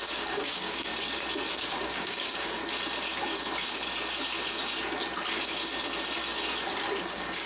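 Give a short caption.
Kitchen faucet running a thin, steady stream of water into a stainless steel sink, splashing over an African grey parrot bathing under it.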